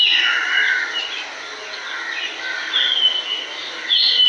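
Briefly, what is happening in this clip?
Birds chirping: a dense, continuous run of short high calls.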